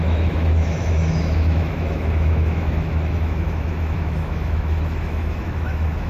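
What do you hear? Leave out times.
Steady low mechanical hum and rumble, unchanging throughout.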